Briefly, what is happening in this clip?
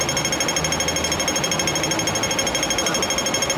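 Loud, continuous rapid mechanical hammering.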